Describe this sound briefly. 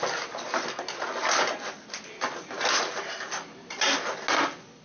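Small plastic toy accessories being handled and rummaged through: rustling and clicking.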